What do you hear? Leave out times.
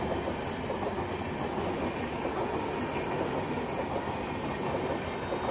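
Express passenger train's coaches passing at speed close by, wheels running loudly and steadily on the rails.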